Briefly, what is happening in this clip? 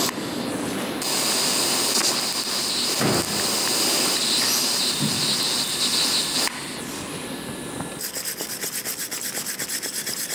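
TIG welding arc from a Withus MP-200S multi-process welder in argon mode, a steady hiss with a strong high buzz.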